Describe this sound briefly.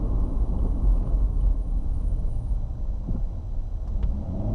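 A car's V6 engine and road noise, heard from inside the cabin while driving: a steady low rumble.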